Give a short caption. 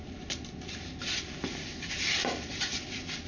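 Foam wing halves being handled and pushed together on wooden skewer pins for a test fit: scattered light scrapes and rubs of foam on foam and on the bench top.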